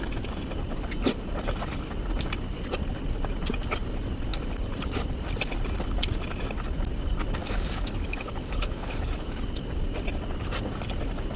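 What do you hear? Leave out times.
Close-miked chewing and wet mouth clicks of a man eating steamed momos (dumplings).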